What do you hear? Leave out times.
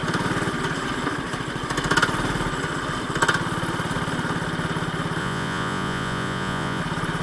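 A go-kart engine heard from on board, running at speed on the track, its note rising and falling with the throttle. Several brief sharp knocks stand out above it.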